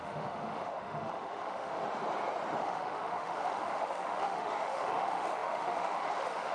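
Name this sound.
train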